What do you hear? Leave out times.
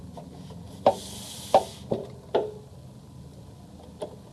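Plastic clicks and knocks from an HP LaserJet CP1025 printer's top cover being handled and seated on the chassis.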